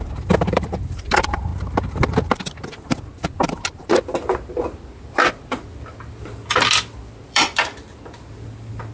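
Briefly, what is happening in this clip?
A plastic electrical enclosure being handled: a run of small plastic clicks, knocks and rattles as its clear hinged lid is opened and its front cover unclipped and lifted off.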